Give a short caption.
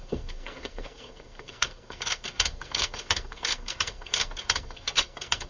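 Rapid, irregular metallic clicking and clacking of a record player's automatic shut-off linkage being worked by hand, its levers and spring-loaded parts snapping against each other.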